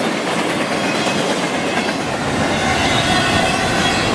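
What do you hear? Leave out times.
Freight train cars rolling past at speed: steady wheel-on-rail rumble with clickety-clack over the rail joints and thin wheel squeal.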